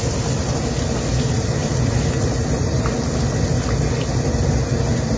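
Pot of radish broth at a rolling boil, bubbling steadily.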